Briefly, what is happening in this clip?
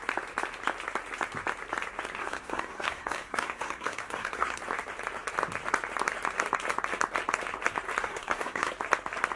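Audience applauding.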